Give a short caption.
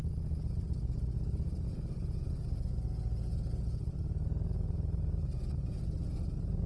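Yamaha MT-07's 689 cc parallel-twin engine running through an aftermarket muffler with a nearly 4-inch outlet, giving a steady, loud, deep rumble as the bike rolls slowly in traffic.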